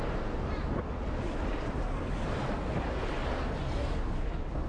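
Loud, steady wind buffeting the microphone, a deep rushing noise with no distinct events.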